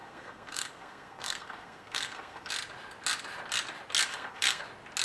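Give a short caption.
Socket ratchet clicking as it spins a motorcycle fork's top cap onto the fork tube.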